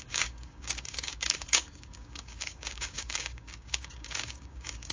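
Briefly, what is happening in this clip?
Plastic 3x3 speed cube being turned by hand, its layers clicking and clacking in quick, irregular bursts. The cube has just been lubricated and is still stiff, with the turning working the lube in.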